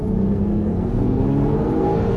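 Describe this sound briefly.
Car engine accelerating hard at full throttle from a standstill. Its pitch climbs and drops back at each upshift.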